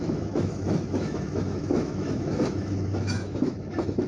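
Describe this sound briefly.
GE U20C diesel-electric locomotive running as it pulls a train, a steady low engine hum with the wheels clicking irregularly over rail joints and points.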